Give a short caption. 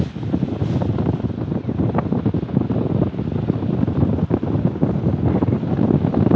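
Wind buffeting the microphone on a motorboat under way, with the boat's engine and water running past the hull underneath.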